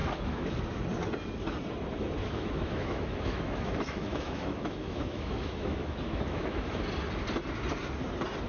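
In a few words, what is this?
freight train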